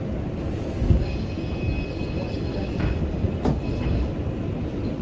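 Kawasaki R188 subway car running between stations, heard from aboard: a steady rumble of wheels on rail, a thump about half a second in, then a thin high wheel squeal for a couple of seconds, and a few sharp clicks near the middle.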